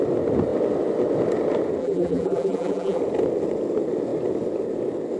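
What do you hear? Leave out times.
Longboard's urethane wheels rolling fast over asphalt: a steady rumbling roar.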